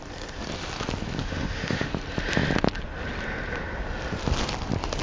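Dense crackling and rustling over a low wind rumble on the microphone, with a brief brighter hiss at the very end.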